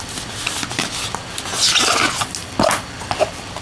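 A folding cardboard game board being unfolded by hand: light rustling and small taps, with one sharp tap about three seconds in.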